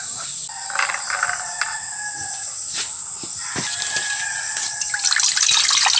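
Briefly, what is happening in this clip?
Chickens clucking with a rooster crowing, as scattered short calls over a steady high hiss, with a few light knocks.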